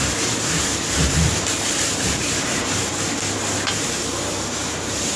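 Scouring sponge scrubbing a ribbed stainless steel sink drainboard coated in a cleaning paste, a steady back-and-forth rubbing. A faint click about four seconds in.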